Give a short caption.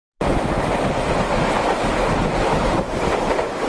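Passenger train running along the track.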